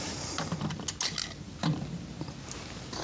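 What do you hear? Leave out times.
Scattered light clicks and taps of small hard-plastic toy parts being handled and unscrewed during disassembly.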